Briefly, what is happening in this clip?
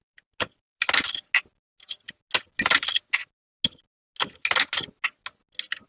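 Small aluminium brackets clicking and clinking against the steel of a small bench-top press brake as they are set against the backstop and bent one after another.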